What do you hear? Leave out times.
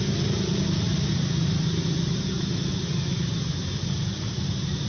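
Steady outdoor background noise: a constant low rumble under an even high hiss, with no distinct calls or impacts.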